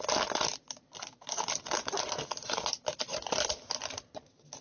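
Crinkling and tearing of a Bowman's Best baseball card pack's crimped wrapper as it is ripped open and the cards are pulled out. The rustling stops about four seconds in.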